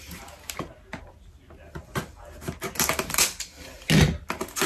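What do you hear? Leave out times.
Small cardboard product box being handled and opened by hand: a string of irregular light clicks and taps.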